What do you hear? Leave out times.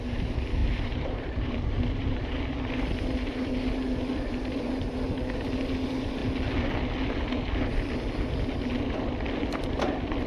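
Mountain bike riding fast over a dirt road.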